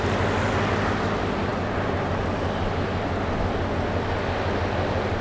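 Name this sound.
ship engine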